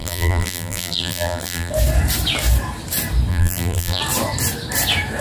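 Hand trigger sprayer squirting a baking soda and oil fungicide solution onto leaves in quick repeated pumps, about three short hissing sprays a second, each with a soft click of the trigger. Birds chirp in the background.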